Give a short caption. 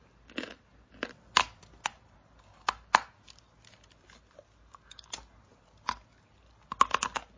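Close-miked chewing of hard eating chalk in the mouth: sharp, irregular crunches coming in clusters, with quieter chewing between them.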